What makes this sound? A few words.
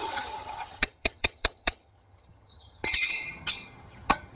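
mitre saw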